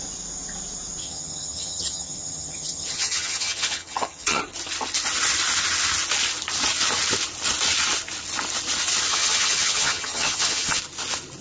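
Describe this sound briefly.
Sweet potato stem kimchi being mixed by hand in a stainless steel bowl: a plastic glove crinkling, with wet stems squishing and small irregular clinks and knocks against the bowl.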